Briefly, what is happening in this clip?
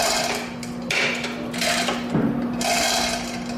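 Chain hoist's hand chain being pulled hand over hand.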